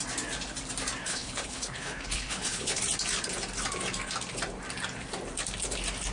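An otter chewing carrot pieces with its mouth open: wet crunching and smacking in quick, irregular clicks.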